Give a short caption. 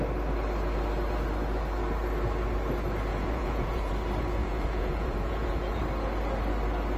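Fishing boat's engine running steadily, a loud low hum with no change in pace.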